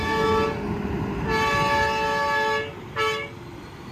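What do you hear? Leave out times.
Semi-truck train horns, multi-note air horns, blowing short blasts as tractor-trailers pass.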